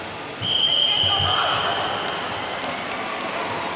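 A single steady, high-pitched signal tone starts about half a second in and holds for about a second before fading, marking the end of the bout. It sounds over the chatter of a crowded sports hall, with a few dull thuds.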